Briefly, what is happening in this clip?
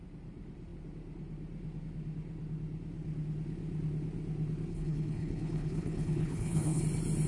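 Diesel-electric locomotive hauling a passenger train toward the listener.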